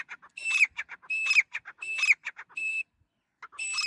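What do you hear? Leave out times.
Grey francolin calling.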